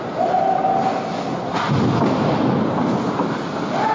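Indoor ice hockey game sound: steady scraping of skates on the ice with the hum of a rink crowd, a long held shout near the start, and a single sharp crack about two seconds in.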